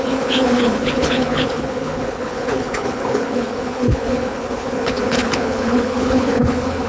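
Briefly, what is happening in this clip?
Honeybees humming steadily in an open hive, a constant drone, with a few sharp knocks and clicks of hive parts being handled as a plastic queen excluder is laid over the frames.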